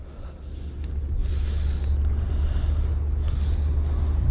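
Wind buffeting the microphone: a heavy low rumble that swells about half a second in and then holds, with one sharp click about a second in.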